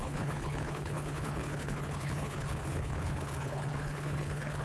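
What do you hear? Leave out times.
Small snowmobile engine running steadily.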